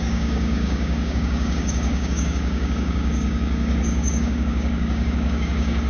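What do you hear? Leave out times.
Diesel crawler dozer running steadily as it works, a constant low engine drone, with a few faint high squeaks and clicks over it.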